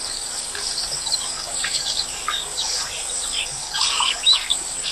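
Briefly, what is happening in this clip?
African elephant splashing water with its trunk in a shallow waterhole.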